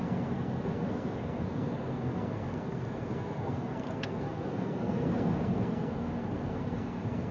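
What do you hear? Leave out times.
Steady road noise inside a moving car on a wet highway: engine hum and tyres running on rain-soaked pavement.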